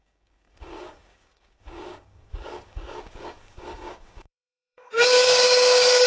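A heavy box scraped across a wooden floor in a run of short rubbing strokes, about two a second. Then comes a loud, hissing whistle blast, about a second long, at one steady pitch.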